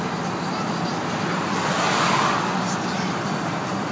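VW Vanagon driving at highway speed: steady engine and road noise, with a brief swell of rushing noise about two seconds in.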